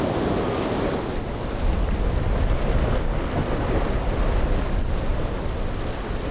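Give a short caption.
Wind and surf: waves breaking in rough water, with wind buffeting the microphone.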